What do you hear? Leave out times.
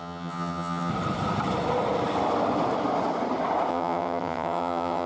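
Diesel-hauled passenger train passing at speed.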